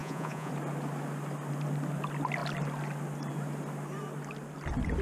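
Kayak paddling on calm water: paddle blades dipping and water splashing and dripping in small clusters, about midway and again near the end.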